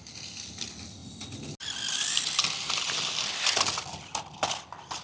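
Toy RC climbing car driving and dragging a jointed plastic RC snake behind it: a rattling, clicking clatter of wheels and toy segments on the floor. It drops out for a split second about two seconds in, then comes back louder for a couple of seconds before easing off.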